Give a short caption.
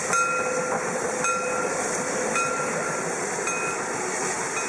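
DR Class 52 2-10-0 steam locomotive moving off slowly with a steady loud steam hiss.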